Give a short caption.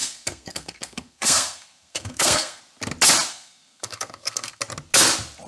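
Pneumatic nail gun firing nails into pine boards.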